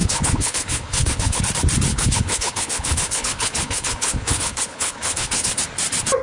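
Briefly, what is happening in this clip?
A gravity-feed paint spray gun hissing steadily as compressed air sprays paint, with a fast flutter in the hiss.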